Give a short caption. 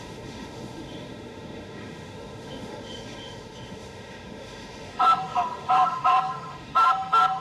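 A small locomotive running steadily.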